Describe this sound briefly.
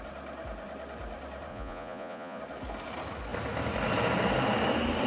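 Car engine with its carburetor removed, fed only by gasoline dripping from an IV bag into the intake manifold, being started.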